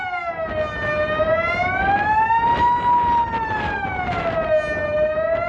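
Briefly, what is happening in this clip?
Swiss civil-defence siren sounding the general alarm in a test.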